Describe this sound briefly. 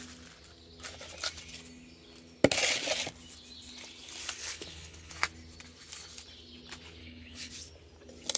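Food containers and wrappings being handled on a table.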